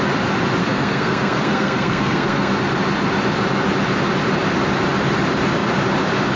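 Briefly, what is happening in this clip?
Diesel locomotive engine running steadily at the head of a passenger train, an even, unchanging drone.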